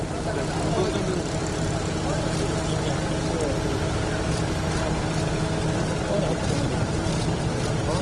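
A steady low droning hum with an even, unchanging pitch, under the murmur of people talking.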